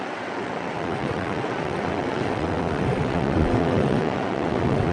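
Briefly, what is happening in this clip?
Strong wind buffeting the camera microphone: a steady rushing noise with rumbling, uneven gusts.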